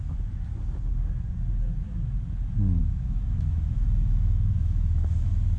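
Steady low rumble of road traffic crossing the bridge overhead.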